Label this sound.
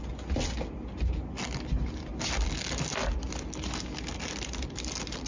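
plastic bag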